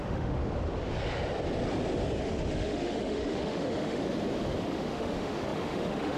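Ocean surf breaking and washing over the shallows, mixed with wind rumbling on the microphone: a loud, steady rush.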